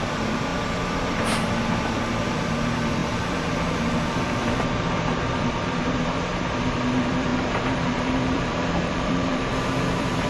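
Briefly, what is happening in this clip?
Running noise of a Class 172 diesel multiple unit heard from inside: a steady diesel rumble and hum, with a whine that glides in pitch now and then.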